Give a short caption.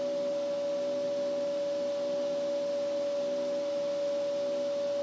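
Metal lathe running with a welded steel shaft spinning in its chuck.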